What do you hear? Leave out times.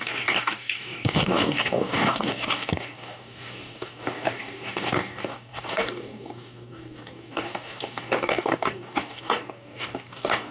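Hands working over a Shark Rocket DuoClean vacuum's removed brush roll, pulling off tangled hair and fuzz: irregular small clicks, scrapes and plastic knocks.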